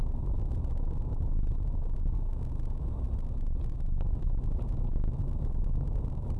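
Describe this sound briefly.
Steady rumble of road and engine noise inside a car's cabin while it cruises along an open highway.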